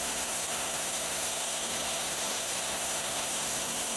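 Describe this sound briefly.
Homemade band sawmill running and cutting through a spruce log: a steady, even motor-and-blade noise with no pauses.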